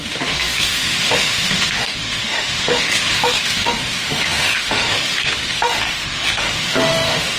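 Shrimp sizzling in butter in a cast-iron skillet while a wooden spoon stirs and scrapes through the pan, with many short knocks of the spoon against the iron.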